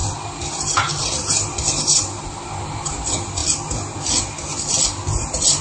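Spatula scraping and stirring poppy seeds in a dry pan as they roast, in short irregular strokes about twice a second.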